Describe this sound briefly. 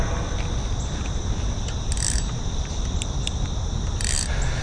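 Steady chorus of crickets and other night insects, shrilling in several high, even tones.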